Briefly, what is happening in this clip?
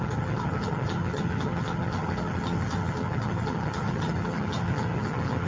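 Steady, even ticking over a low steady hum.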